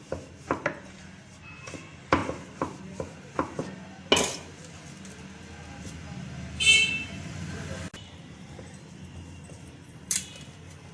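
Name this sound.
rolling pin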